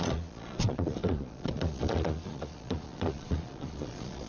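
Hand tools clicking and knocking against a stainless-steel fryer control box and steel worktop while wire terminals are worked off a switch: a string of sharp knocks, about two a second, thinning out in the last second.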